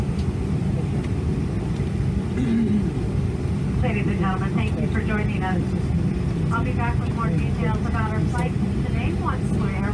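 Steady low rumble in the cabin of a taxiing Boeing 777-200, with indistinct voices talking from about four seconds in.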